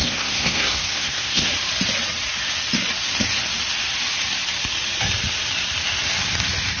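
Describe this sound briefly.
Sliced onions, green chillies and capsicum sizzling in hot oil in a kadai with a steady hiss, stirred with a metal spatula that scrapes and taps the pan now and then.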